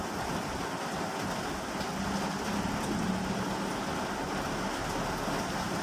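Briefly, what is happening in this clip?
Heavy rain falling on a car's windshield and roof, heard from inside the cabin as a loud, steady hiss, over the low hum of the car driving on the flooded road.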